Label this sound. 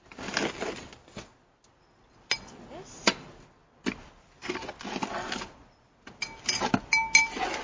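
soil scoop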